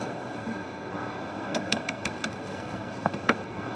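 Small knife clicking and tapping while scraping the seeds out of a split vanilla pod: a quick run of about five sharp clicks near the middle, then two more a second or so later, over faint steady room noise.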